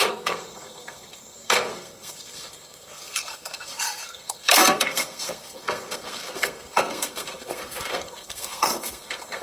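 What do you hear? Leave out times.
Pans and a pot being handled and set down on a two-burner camp stove: an irregular series of clatters and knocks.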